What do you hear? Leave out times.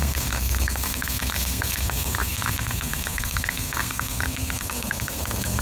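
Aerosol spray can of gloss enamel paint hissing in long passes, broken by several brief pauses as the nozzle is let go.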